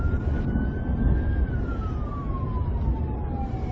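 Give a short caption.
Police car siren in a slow wail.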